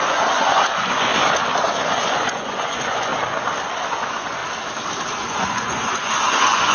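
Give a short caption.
Lionel Laser Train O27 model train running around an oval of track: its electric motor hums and its wheels clatter over the rails and joints. The sound swells and fades several times as the train passes close by.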